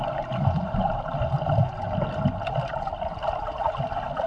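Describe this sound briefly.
Water heard underwater through a camera in a waterproof housing.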